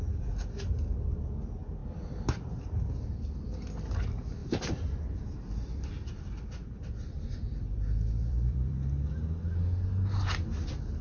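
Plastic pry tool and hands working a Lexan pane into a Humvee door window frame's rubber glass channel: scraping and rubbing with a few sharp clicks, and a low rumble in the second half.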